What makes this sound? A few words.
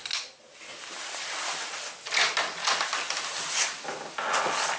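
garage door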